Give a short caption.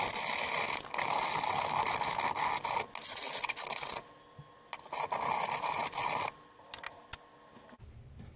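Small hand file scraping back and forth over the cut edge of a metal ignition lock-cylinder part, deburring it.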